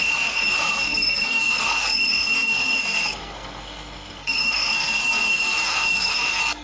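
Bench grinder grinding a steel rebar kris blade: a loud, steady, high-pitched whine of metal on the abrasive wheel. It breaks off for about a second about three seconds in, then resumes, and breaks off again near the end, leaving a lower hum.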